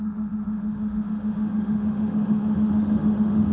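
OUPES 1200 W LiFePO4 portable power station while charging: a steady low hum over the airy rush of its cooling fan, the weird "alien type sound" it makes on charge.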